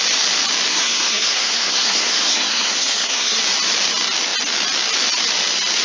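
Steady hiss of background noise on the video-call audio line, even and unbroken, with no voice.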